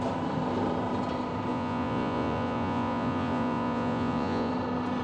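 Decorative panel roll forming machine running steadily: a constant mechanical drone with a steady hum and a higher whine, and a few faint clicks.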